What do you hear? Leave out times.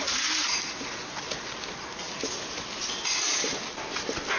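Food-preparation clatter.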